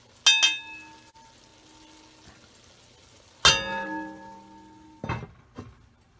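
Two sharp, ringing clangs of cookware about three seconds apart, each ringing on for a second or more, then a couple of duller knocks near the end as the lid goes onto the enameled cast-iron Dutch oven.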